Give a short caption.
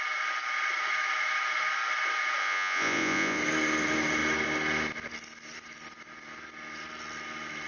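Sieg SX2P mini-mill running a 6 mm four-flute end mill, cutting out the inside corners of a part: a steady motor whine with cutting noise.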